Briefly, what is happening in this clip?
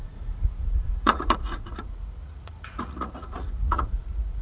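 Two short runs of light clicks and taps from hands working a tube of silicone and the small carburetor fitting, over a steady low rumble.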